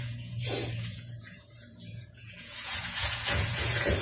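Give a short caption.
Kitchen knife sawing through a raw head of green cabbage, crisp crunching strokes in several runs as the leaves are cut and pulled apart.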